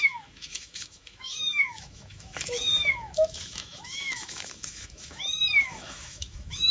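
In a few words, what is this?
kitten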